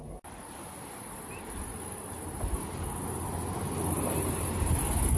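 Insects, crickets or similar, trilling steadily in a high, even band, faint. Near the end, wind starts to rumble on the microphone.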